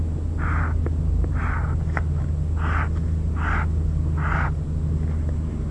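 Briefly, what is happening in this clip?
Pen strokes on paper.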